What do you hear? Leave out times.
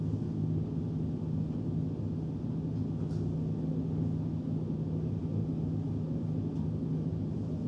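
Steady low hum of room background noise, with a few faint clicks and taps scattered through it.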